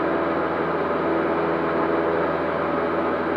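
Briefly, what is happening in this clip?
Cessna 152's Lycoming O-235 four-cylinder engine and propeller running steadily, a constant drone heard inside the cockpit.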